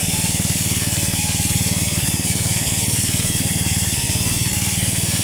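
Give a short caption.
Water pump engine running steadily at constant speed: an unchanging low drone with a hiss over it.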